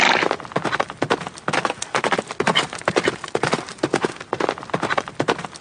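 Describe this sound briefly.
Horse galloping: rapid hoofbeats throughout.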